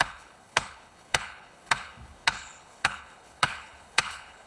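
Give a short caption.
A hand tool striking wood. A few separate knocks come first.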